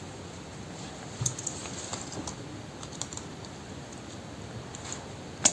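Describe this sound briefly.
Scattered small clicks and taps of hand tools and a folding knife being handled.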